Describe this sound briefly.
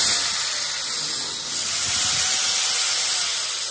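Small handheld angle grinder grinding the teeth of a steel pinion gear, a steady hissing grind.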